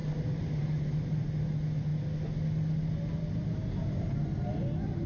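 Steady cabin drone of a Boeing 777-300ER's GE90-115B engines, heard from inside the cabin beside the engine while the airliner rolls on the ground. A constant low hum runs under a broad roar.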